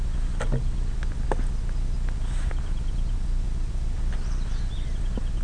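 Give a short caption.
Mountain bike being pushed through overgrown grass and crops: a steady low rumble, with scattered sharp clicks and snaps. Faint bird chirps sound in the background.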